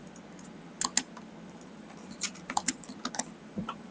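Keystrokes on a computer keyboard: two clicks about a second in, then a quicker run of taps through the second half.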